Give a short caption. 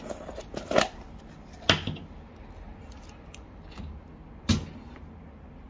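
Plastic jars of Orbeez water beads being handled and set down on a metal tray: sharp taps and clicks at irregular intervals.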